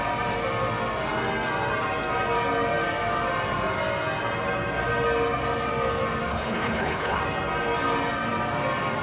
St Paul's Cathedral - London, UK - St Paul's Bells